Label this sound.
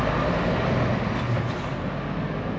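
truck engine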